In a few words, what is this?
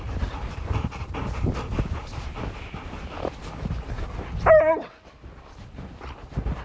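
dog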